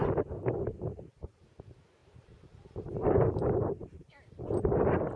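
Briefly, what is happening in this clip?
A dog barking in repeated bursts, with quieter gaps between the bursts.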